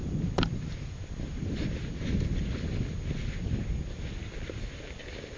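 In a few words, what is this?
handling noise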